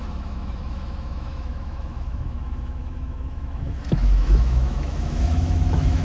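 Car road and engine noise on a mountain road, a steady low rumble. About three and a half seconds in it jumps to a louder, heavier rumble as an oncoming SUV passes close by.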